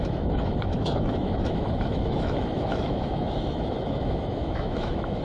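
Surf breaking and washing across a coastal rock ledge as a steady rush, with a sharp tap about half a second in.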